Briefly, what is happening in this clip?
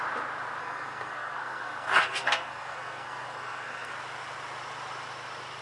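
A car passing on the road with a steady rushing noise that slowly fades away.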